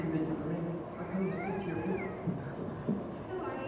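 A person's voice making a drawn-out sound without words, its pitch rising and then falling in a long arc around the middle.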